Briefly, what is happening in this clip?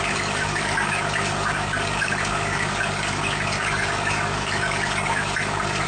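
Aquarium water running: a steady low hum, typical of a filter or pump motor, under continuous bubbling and trickling.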